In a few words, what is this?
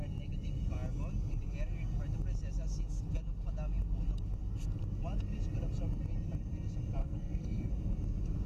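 car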